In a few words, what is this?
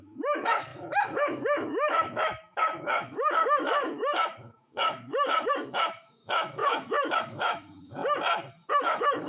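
dog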